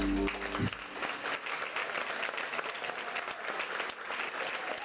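A band's last held chord stops in the first second, and the audience breaks into steady applause.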